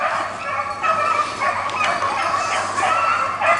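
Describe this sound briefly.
A pack of beagles baying as they run a rabbit, several hound voices overlapping in a continuous chorus.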